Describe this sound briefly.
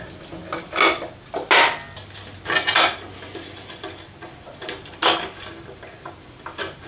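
Small metal hardware clinking and clattering as bolts, washers and steel brackets are handled and fitted together.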